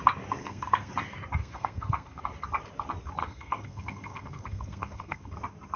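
Dog lapping milk from a bowl with its tongue: a steady run of wet laps, about four a second.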